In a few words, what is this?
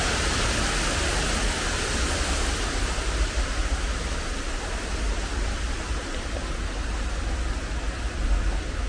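pigeon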